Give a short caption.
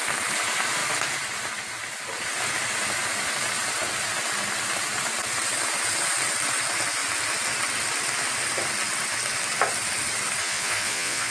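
Onions and green chillies frying in oil in a nonstick pan.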